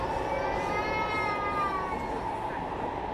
Zuoying - Broadcast Message
Kaohsiung Mass Rapid Transit, from Ecological District Station to Houyi Station, Sony ECM-MS907, Sony Hi-MD MZ-RH1
高雄市 (Kaohsiung City), 中華民國, 29 March 2012, 16:07